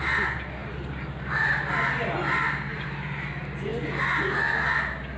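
Crows cawing in about four bursts of harsh calls over a steady low hum.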